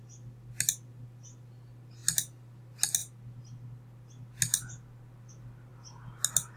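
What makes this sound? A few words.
computer mouse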